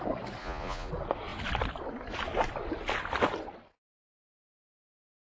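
River water sloshing at the bank, with irregular rustling. The sound cuts off to dead silence a little after three and a half seconds in.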